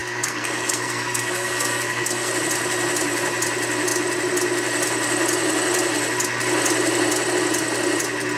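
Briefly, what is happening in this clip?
Logan lathe running.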